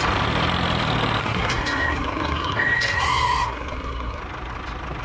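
Tractor engine running, with two short high beeps about two and three seconds in; the engine sound drops quieter a little past halfway.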